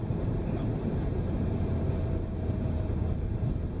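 Renault Mégane RS250's turbocharged 2.0-litre four-cylinder engine and tyre noise heard inside the cabin: a steady low drone while driving at an even pace.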